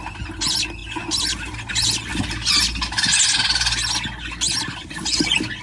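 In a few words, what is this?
budgie chick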